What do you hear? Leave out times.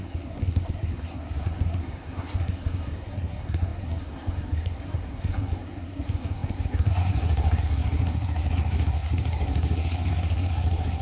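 Small boat's motor idling steadily.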